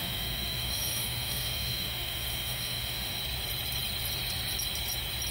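Steady high-pitched trilling of insects, with a few faint light ticks.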